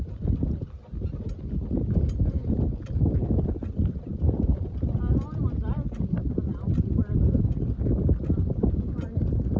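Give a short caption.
Wind buffeting the microphone over the running noise of a horse-drawn cart moving across grass, with light ticks and rattles throughout.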